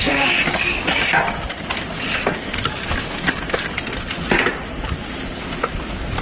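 Mountain bike rolling over a rough dirt trail, the bike rattling and knocking over bumps, with one sharp knock a little past halfway.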